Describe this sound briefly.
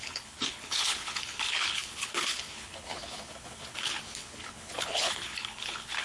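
Paper food packaging being crumpled and handled, in irregular crinkling rustles with a few sharp clicks.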